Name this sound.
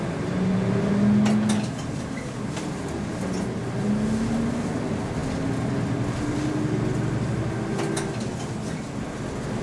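bus engine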